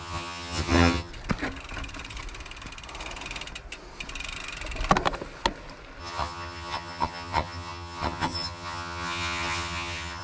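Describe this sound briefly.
Mountain bike riding a dirt road: chain, freewheel ratchet and frame rattling and clicking irregularly over a steady rumble of rolling and wind.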